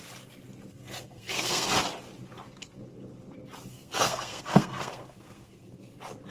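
Plastic garbage bag and its rubbish rustling and crinkling as hands rummage through it. There are two louder bursts, one a little under two seconds in and one from about four to five seconds in, the second with a sharp snap.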